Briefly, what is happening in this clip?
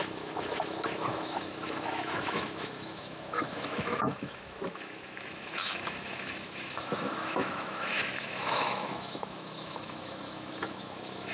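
Sharp knocks and lighter taps of gear and hands against a wooden boat's hull.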